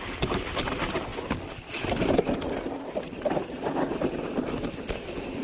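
Mountain bike riding fast down a dirt trail: wind rushing over the microphone and tyres rolling over dirt and rocks, with frequent knocks and rattles from the bike over bumps.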